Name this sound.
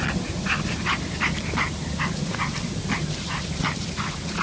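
puppy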